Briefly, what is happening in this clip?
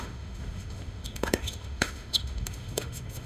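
Pickleball rally: a string of sharp pops as paddles strike the plastic ball and the ball bounces on the hard court, with a few brief sneaker squeaks. Wind rumbles on the microphone throughout.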